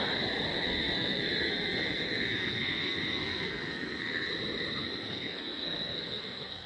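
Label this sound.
floodwater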